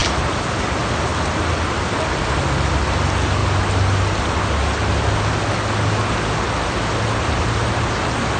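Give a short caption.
Steady rain falling, an even hiss.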